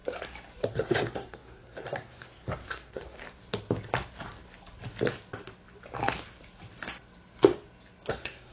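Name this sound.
slime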